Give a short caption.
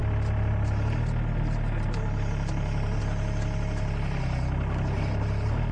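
Sany mini excavator's diesel engine running steadily while the hydraulics lift a bucket of soil from the trench.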